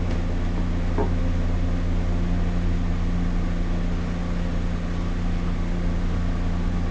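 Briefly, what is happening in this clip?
Steady low mechanical hum, like a fan or motor running, with a couple of faint ticks.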